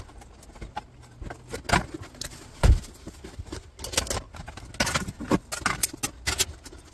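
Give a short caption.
Computer monitor stands being taken off and handled: scattered plastic and metal clicks, rattles and scrapes.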